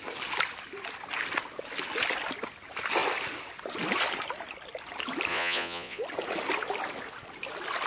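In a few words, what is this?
water splashing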